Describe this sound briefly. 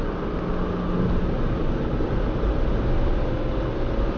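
Car engine accelerating hard, heard from inside the cabin, with continuous engine and road noise that slowly rises in pitch.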